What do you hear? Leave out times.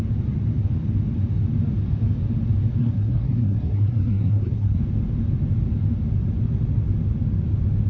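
Steady low rumble inside an airliner cabin during the descent to land: engine and airflow noise heard from a window seat, even throughout with no marked change.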